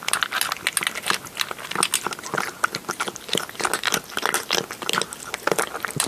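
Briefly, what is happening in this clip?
A person chewing raw cucumber.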